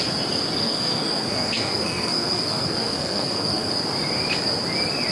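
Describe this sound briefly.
A steady, high-pitched insect trill.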